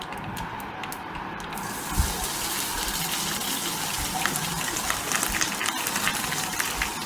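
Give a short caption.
Seeds popping in hot oil in a wok with sparse sharp crackles.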